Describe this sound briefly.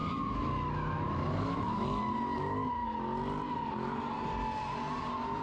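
A car's rear tyres spinning and sliding, giving one long continuous tyre squeal, with the engine revving up and down in a repeating pattern underneath.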